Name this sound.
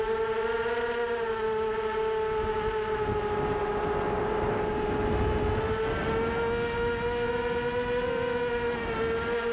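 drone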